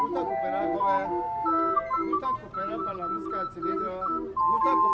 de Mayo, Centro histórico de Puebla, Puebla, Pue., Mexique - Puebla - Mexique
Puebla - Mexique
Ambiance sonore à l'entrée de la rue 5 de Mayo
Puebla, México, September 2019